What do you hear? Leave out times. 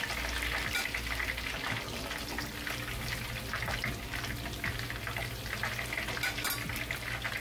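Batter-coated fish pakoras deep-frying in hot oil, a steady sizzle with dense crackling.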